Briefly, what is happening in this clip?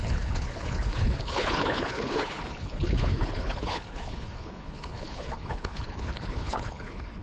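Stand-up paddle strokes splashing and sloshing water around an inflatable paddleboard, with wind buffeting the microphone.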